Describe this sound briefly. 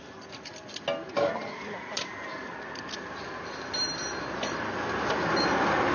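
Metal clinks and jangles from the sorbetero's stainless-steel ice cream cart as the scoop and canister lids are handled.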